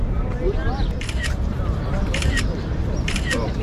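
Smartphone camera shutter sound clicking three times, about once a second, as photos are taken.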